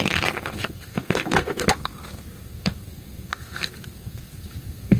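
Hollow plastic capsule egg being pulled open by hand and a small plastic letter taken out: a quick cluster of plastic clicks and scrapes, more clicks a second later, then a few single sharp clicks.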